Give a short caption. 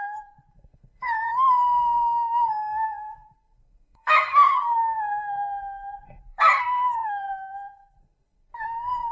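Dogs howling.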